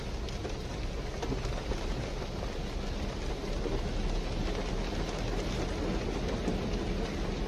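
Loud, steady rushing of a fast torrent of muddy floodwater pouring along a street and breaking in waves.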